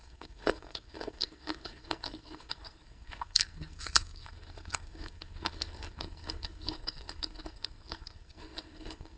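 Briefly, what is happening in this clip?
Close-miked chewing with frequent crisp crunches and bites of a mouthful of raw vegetables and petai beans with rice, eaten with the hands.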